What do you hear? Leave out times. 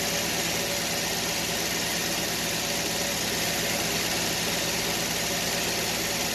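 Circular sawmill running steadily, its engine and spinning blade holding a constant pitch and level throughout.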